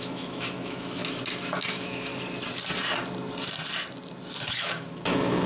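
Kitchen knife cutting spring onion stalks on a wooden cutting board: a series of short, crisp, irregular cuts.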